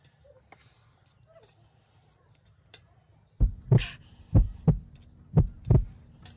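A run of loud, heavy thumps, about two a second, starting about three seconds in after a quiet stretch.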